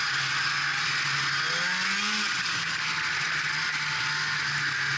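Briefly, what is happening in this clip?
Polaris Indy Sport 340 snowmobile's two-stroke engine running under way at steady throttle, over a constant hiss of track and wind noise. The engine pitch rises briefly a few times.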